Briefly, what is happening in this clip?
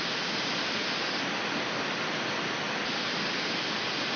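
Pink noise played through a small Bluetooth speaker and picked up a few inches away by a Shure Beta 87A condenser microphone in a shower: a steady, even hiss.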